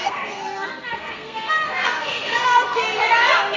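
Several high-pitched voices shouting and calling over one another, densest and loudest in the second half.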